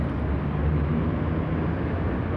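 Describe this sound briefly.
Street traffic: car engines running and passing on a busy road.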